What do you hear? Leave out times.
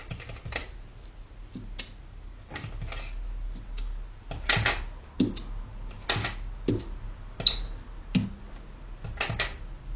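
Irregular light taps and soft thuds of a stamp being dabbed onto a dye ink pad and pressed down onto paper planner pages on a table.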